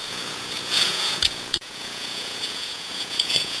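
Steady background hiss with a few sharp clicks: two a little under two seconds in, the second the loudest, and a few smaller ones near the end.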